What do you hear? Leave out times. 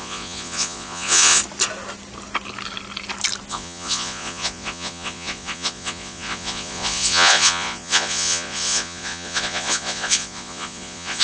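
Close-miked eating of spicy black-bean instant fried noodles (Jjajang Buldak Bokkeummyeon).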